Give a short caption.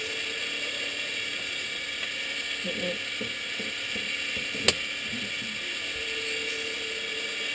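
Cessna 172 engine primer being pumped by hand in the cockpit before start.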